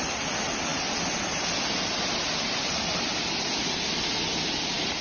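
Waterfall cascading down a rocky face: a loud, steady rush of falling water that cuts off abruptly near the end.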